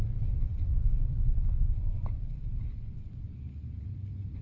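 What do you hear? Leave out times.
Heavy low rumble of wind buffeting a handheld camera's microphone outdoors.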